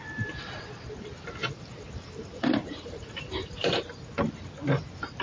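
Sharp clicks and knocks from a clear plastic bottle trap being handled, the two loudest near the middle. A long, steady animal call trails off about a second in.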